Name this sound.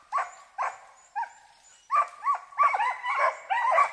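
dog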